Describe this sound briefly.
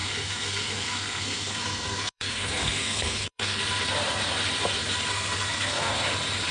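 A steady hiss with a few faint small clicks and mouth sounds as a child eats ice cream from a small cup with a plastic spoon.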